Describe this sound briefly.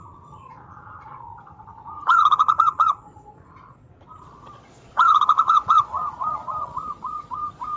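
Zebra doves (perkutut) cooing one after another, several birds calling against each other.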